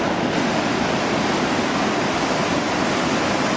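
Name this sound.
river rapids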